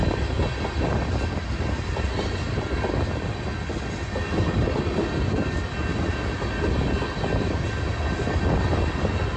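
Freight train of open-top hopper cars rolling steadily past, wheels clattering over the rails, with strong wind rumbling on the microphone.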